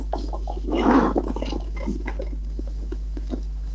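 A small faux-leather backpack being handled and turned over: soft rustling with small clicks and ticks of its metal zipper pulls and hardware, a louder rustle about a second in, then only scattered ticks.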